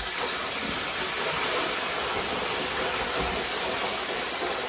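Steady sizzling hiss of chicken deep-frying in oil in the background.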